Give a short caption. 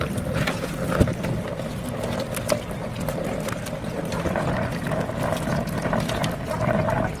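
Kitchen tap water running and splashing onto raw prawns in a plastic tray over a stainless-steel sink.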